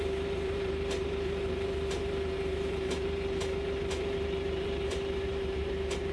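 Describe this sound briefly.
Cabin sound of a Volvo 7900A Hybrid city bus.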